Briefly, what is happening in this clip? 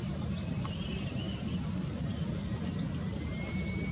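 Outdoor field ambience.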